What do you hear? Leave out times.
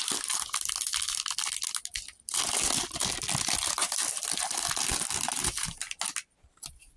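Trading-card packaging being torn open: the blaster box and its foil card packs crinkling and ripping in irregular spells.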